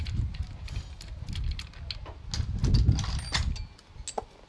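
Small metal motorcycle engine parts being handled and fitted by hand on the open crankcase: scattered metal clinks and light knocks over two stretches of low rumbling handling noise. The rumbling stops about three and a half seconds in, leaving a few sparse clicks.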